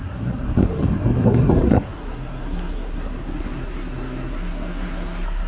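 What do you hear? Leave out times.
Street traffic going by on a snowy road.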